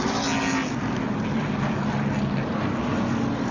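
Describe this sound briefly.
The V8 engines of a pack of NASCAR Cup Series stock cars running as the field goes around the track, a loud, steady drone.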